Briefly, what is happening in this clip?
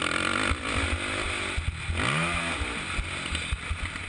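KTM 450SX four-stroke single-cylinder dirt bike engine ridden hard round a motocross track, the revs rising and falling again and again through throttle and gear changes, with short drops in level as the throttle is shut. Heard from a helmet camera, with a heavy low rumble of wind on the microphone.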